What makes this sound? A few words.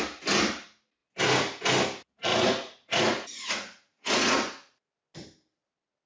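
drill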